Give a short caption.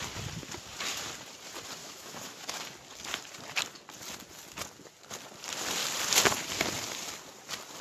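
Footsteps pushing through forest undergrowth, leaves and branches brushing and crunching in an uneven run of short cracks.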